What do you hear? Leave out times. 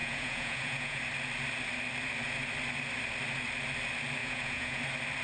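Small floatplane's engine and propeller droning steadily in level cruising flight, with a rush of air over the airframe.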